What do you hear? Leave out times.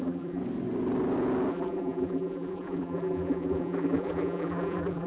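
A train rumbling.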